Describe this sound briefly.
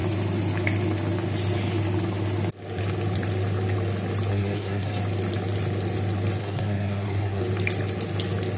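Oatmeal-coated chicken breast deep-frying in hot oil in a stainless steel pan: a steady bubbling sizzle with scattered pops and crackles over a low steady hum.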